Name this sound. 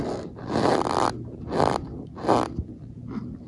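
cornstarch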